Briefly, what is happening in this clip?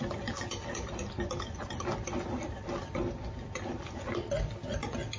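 Wire whisk stirring a thick batter in a glass bowl.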